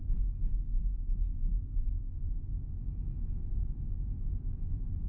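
Cabin noise of a 2022 Mitsubishi Xpander Ultimate CVT under way: the 1.5-litre four-cylinder petrol engine running steadily with the CVT held in Ds mode, with road noise, making a steady low drone.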